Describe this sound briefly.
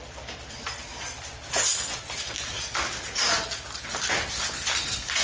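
Dairy cows' hooves knocking and shuffling on a concrete barn floor.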